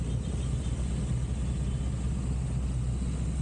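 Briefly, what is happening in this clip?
Car engine running as the vehicle drives, its note rising and falling with speed.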